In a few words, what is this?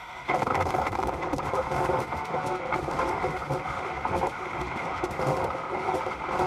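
wood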